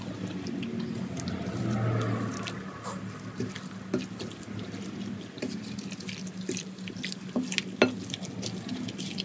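Gloved hand mixing chicken pieces into a thick, wet marinade in a bowl: faint squelching with scattered small clicks.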